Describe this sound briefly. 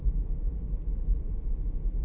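Car driving on town streets: a steady low rumble of tyre and engine noise.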